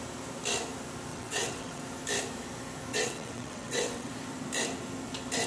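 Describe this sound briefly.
Acra ASG-1020HS hydraulic surface grinder grinding a tool.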